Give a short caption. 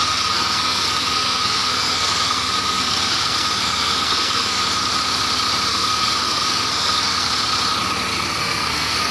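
Tractor-driven multicrop thresher running steadily under load while threshing mustard.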